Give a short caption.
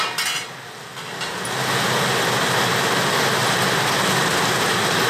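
An aluminium lid clanks several times with a metallic ring as it is set on the aluminium kadai.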